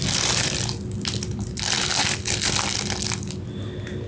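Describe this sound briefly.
Clear plastic bag crinkling and rustling in irregular bursts as hands handle and unwrap a small amplifier circuit board.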